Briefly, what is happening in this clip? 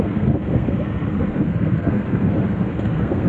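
Cabin noise inside a moving vehicle on an unpaved road: a steady, loud rumble of engine and tyres with continual small knocks and rattles from the rough surface.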